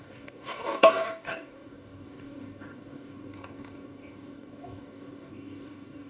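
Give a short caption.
Dishes clinking as a bowl knocks against drinking glasses while custard milk is poured into them.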